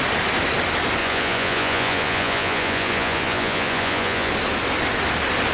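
Gentle sea surf washing onto a sandy beach: a steady hiss of breaking and receding waves, swelling a little near the end.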